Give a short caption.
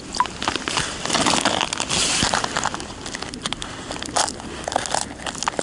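Packaging handled by hand.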